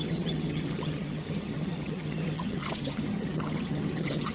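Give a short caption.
A small bluegill being reeled in on an ultralight spinning outfit.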